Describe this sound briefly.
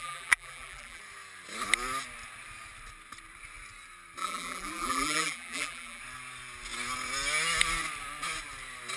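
Dirt bike engine revving up and dropping back again and again as it accelerates and backs off around a motocross track, heard from the rider's helmet with wind noise and a few sharp clicks.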